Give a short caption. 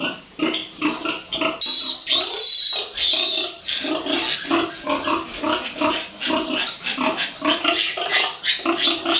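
Piglets grunting in quick runs.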